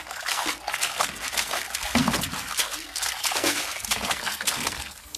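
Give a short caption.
Bath water splashing and dribbling in a small tub as toddlers slap and scoop at it with their hands, a quick, irregular patter of splashes.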